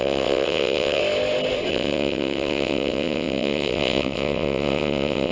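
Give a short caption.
Super truck's V8 race engine heard from inside the cab at speed.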